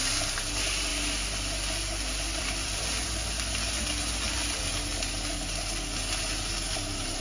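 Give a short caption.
Entrecôte steaks sizzling steadily in a hot non-stick frying pan.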